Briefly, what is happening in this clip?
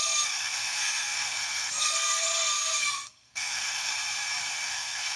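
Factory DCC sound decoder of a Mantua 0-6-0 saddle-tank model steam switcher, playing standing-locomotive steam sounds through its small speaker.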